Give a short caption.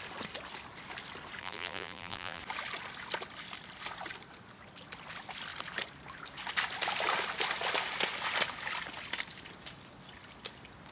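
Lion cubs splashing and sloshing as they run and tumble through shallow flood water, in several bouts.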